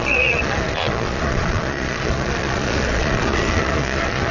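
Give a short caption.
Fire radio scanner over road noise inside a moving car.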